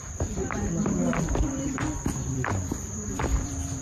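A steady, high-pitched drone of insects, with a string of short footstep clicks as someone walks; the sharpest click comes about halfway through.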